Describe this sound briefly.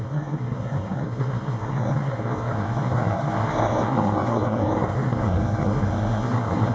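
Stadler Regio-Shuttle RS1 diesel railcars approaching and running close past.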